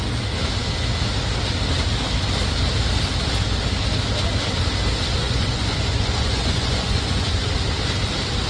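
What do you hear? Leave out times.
John Deere CH570 sugarcane harvester running and cutting cane at close range, with the tractor hauling the cane cart running alongside: a loud, steady machine noise with a deep rumble that does not let up.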